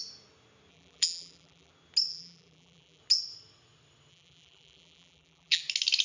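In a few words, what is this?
lovebird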